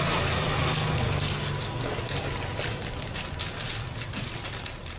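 Clear plastic wrapping crinkling in the hands: a run of small crackles, thickest in the first three seconds and thinning out after.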